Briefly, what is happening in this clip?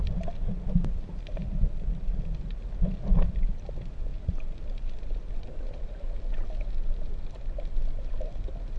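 Underwater water sound picked up by a GoPro camera in its waterproof housing while snorkeling.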